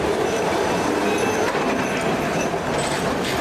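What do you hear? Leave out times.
Metre-gauge Cairo tram running past at close range: a steady rumble of its wheels on the rails and its car body.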